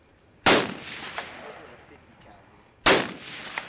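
Two single loud gunshots, about two and a half seconds apart, each followed by a long echo that dies away.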